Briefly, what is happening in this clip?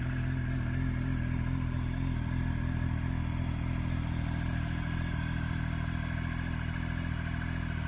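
2001 Triumph Speed Triple 955i's fuel-injected 955 cc three-cylinder engine cold-starting after sitting overnight.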